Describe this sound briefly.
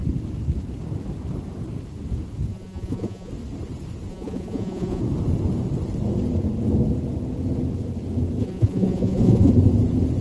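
Thunder rumbling in long low waves over steady rain.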